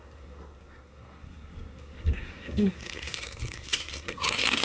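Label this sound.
candy wrappers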